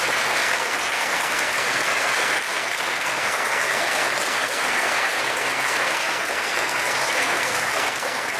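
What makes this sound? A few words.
applause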